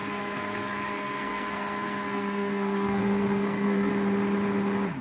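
Countertop blender motor running at a steady speed, then winding down with a falling pitch and stopping near the end.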